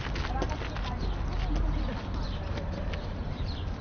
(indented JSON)
{
  "title": "berlin, paul-linke-ufer - Canalside ambience",
  "date": "2022-04-13 17:30:00",
  "description": "On the footpath by the Landwehrkanal. Recorded with Shure VP88 stereo microphone. Walkers, joggers, cyclists, birds. Distant traffic.",
  "latitude": "52.49",
  "longitude": "13.43",
  "altitude": "39",
  "timezone": "Europe/Berlin"
}